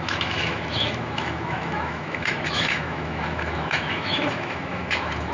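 Sharp, separate clicks, four or five over several seconds, from lighting a small gas burner under an aluminium kadai, over a low steady hum.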